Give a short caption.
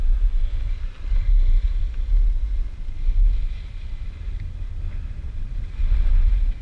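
Wind buffeting the microphone of a camera worn by a skier moving downhill, a gusty rumble that rises and falls.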